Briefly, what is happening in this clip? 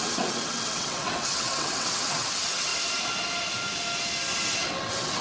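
Loud, steady din of running sawmill log-handling machinery, a log trough chain conveyor and live deck moving logs. It is mostly an even hiss with a few faint steady hums, and its character shifts abruptly several times.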